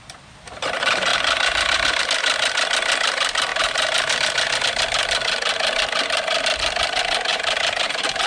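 Manual push reel lawn mower rolling across short grass, its spinning cutting reel giving a steady, rapid whirring clatter that starts about half a second in.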